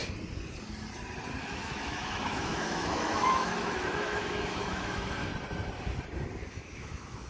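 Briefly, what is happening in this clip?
Cars accelerating hard away along a road one after another.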